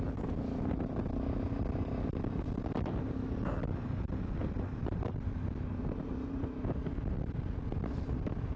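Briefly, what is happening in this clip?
Sinnis Terrain 125's single-cylinder four-stroke engine running steadily through its stainless Torro exhaust at a moderate cruise in fifth gear.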